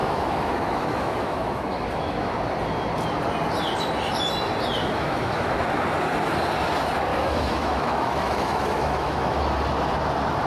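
Steady road traffic rush from a multi-lane expressway, a low rumble rising about seven and a half seconds in as a heavier vehicle passes.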